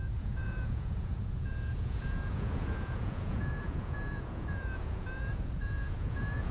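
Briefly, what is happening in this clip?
Paragliding variometer beeping in a quick, steady run of short tones.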